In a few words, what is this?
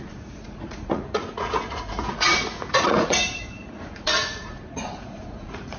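metal tools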